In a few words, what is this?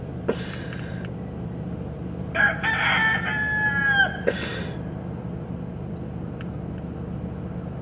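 rooster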